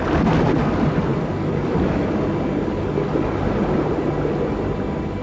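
Underwater ambience: a steady rushing wash of water noise, with a couple of short louder bursts about half a second in.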